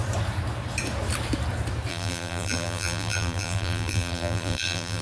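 Metal fork clicking and scraping against a plate of fried rice while eating, about ten light clinks spread out, the loudest near the end, over a low steady hum.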